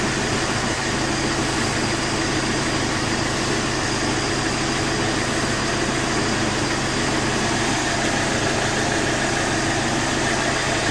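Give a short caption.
Steady, unchanging mechanical hum with a low drone, like a motor running at idle.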